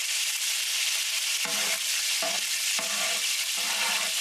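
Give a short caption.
Green chillies, and later sliced onions, sizzling in hot oil in a large aluminium pot while a metal ladle stirs and scrapes the pot in repeated strokes.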